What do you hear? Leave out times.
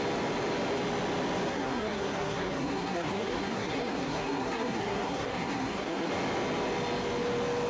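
Loud, steady engine and airflow noise heard inside the cabin of a small aircraft in flight, with a faint hum that shifts up slightly in pitch a couple of times.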